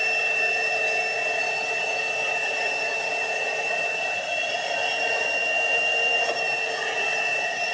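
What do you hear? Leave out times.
McAllister tub vacuum cleaner running steadily with a high motor whine as its wand picks up polystyrene beanbag beads from a carpet.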